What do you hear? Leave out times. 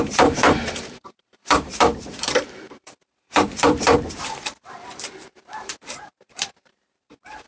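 Dead blow hammer striking a bench chisel as it chops waste out of a joint in a birch post: sharp knocks, singly and in quick runs of two or three, with short pauses between.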